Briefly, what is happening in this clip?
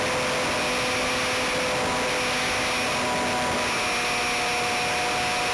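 Aerobird Extreme RC plane's electric motor and propeller buzzing loudly at a steady pitch over a constant hiss.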